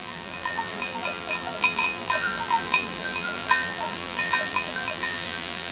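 Bells clinking irregularly, many short ringing strikes at several pitches, over a steady hiss; the clinking starts just under half a second in and dies away about a second before the end.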